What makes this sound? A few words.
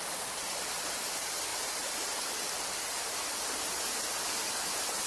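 stream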